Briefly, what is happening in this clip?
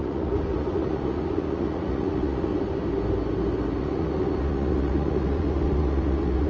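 Steady, unchanging droning hum of a running machine.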